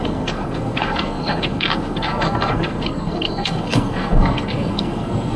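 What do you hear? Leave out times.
Small metal clicks and taps of a bolt and nut being fitted by hand to an antenna plate at a sailboat's mast head.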